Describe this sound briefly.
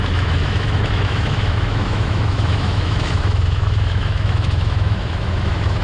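An off-road 4x4 driving along a rough track, heard from on board as a steady low engine and drivetrain drone.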